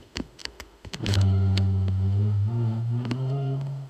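A man humming one low, drawn-out note with his mouth closed for nearly three seconds, the pitch stepping up a little past the middle. Before it, a few quick sharp clicks.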